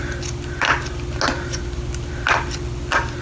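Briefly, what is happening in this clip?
Bubbles of a silicone pop-it fidget toy being pushed through by fingers, giving about six short, sharp pops at uneven intervals.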